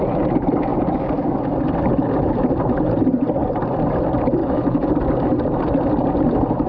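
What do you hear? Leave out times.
Water swirling in a vortex and draining down a sink drain, a steady unbroken rush of churning water.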